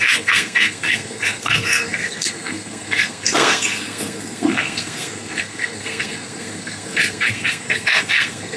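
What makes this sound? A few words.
paintbrush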